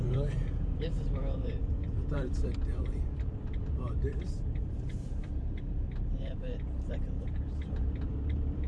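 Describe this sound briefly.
Van engine and road noise heard from inside the cab while driving.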